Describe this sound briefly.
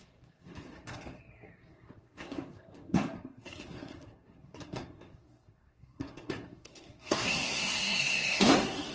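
Scattered knocks and clatter of tools and parts being handled.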